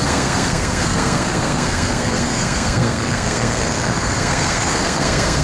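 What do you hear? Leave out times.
Onboard sound of an FMS Bf-109 electric RC warbird in flight: the motor and propeller hum under loud wind rush on the camera.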